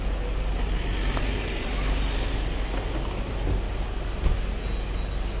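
Steady road traffic noise from cars at a kerbside, with a brief thump about four and a half seconds in.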